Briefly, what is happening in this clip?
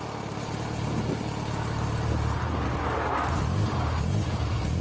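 1968 Morris Minor's A-series four-cylinder engine running at the exhaust tailpipe, mostly at idle.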